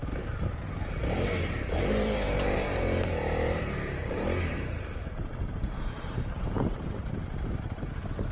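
Honda CRF300L's single-cylinder engine running along a dirt trail, its revs rising and falling about one and a half to four and a half seconds in, under a steady rushing noise.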